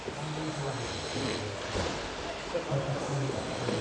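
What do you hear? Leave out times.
Indistinct low men's voices, talking off and on, over the steady background noise of a large training hall.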